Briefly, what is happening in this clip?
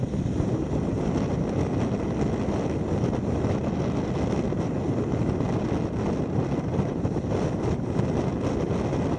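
Steady rush of wind and tyre noise from a car driving along a paved road, picked up by a camera mounted on the outside of the car.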